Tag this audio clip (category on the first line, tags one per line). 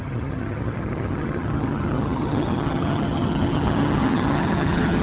Sound effects > Vehicles
tampere
car
field-recording